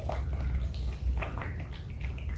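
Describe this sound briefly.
Two cats eating from bowls: faint, irregular lapping and chewing clicks, many in quick succession, over a low steady hum.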